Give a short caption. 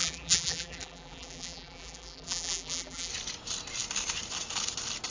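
Aluminium foil being handled and cut with scissors.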